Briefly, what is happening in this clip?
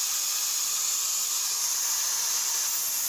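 Electric angle grinder with an abrasive disc grinding a steel axe head.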